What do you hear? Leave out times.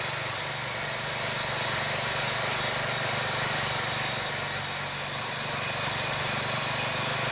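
Engine of a Mobile Drill Minuteman portable auger rig running steadily while the auger turns into the ground.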